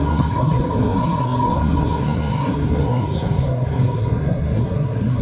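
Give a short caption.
An engine running steadily, a low continuous hum with a faint steady whine over it.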